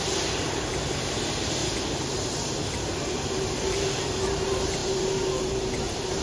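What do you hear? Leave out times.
Lion Air Airbus A330 on the move along the taxiway.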